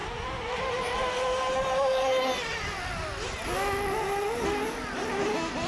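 Traxxas Revo's 3.3 nitro two-stroke engine running at high revs: a high whine that holds steady, drops about two and a half seconds in as the throttle eases, then climbs again and wavers with the throttle.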